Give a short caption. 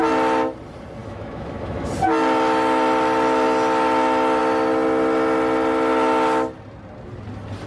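Locomotive air horns sounding a series of long and short blasts.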